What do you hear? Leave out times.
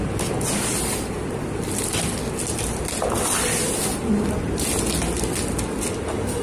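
A dry sand-and-cement lump crushed in the hand, crunching and crackling as it breaks apart, with crumbs and grit pattering onto a heap of loose sand. The crackling comes in several clusters of quick crunches.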